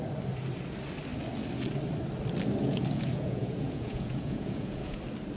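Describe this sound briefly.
A small fire of burning tissues under a pile of thin, iced-over twigs.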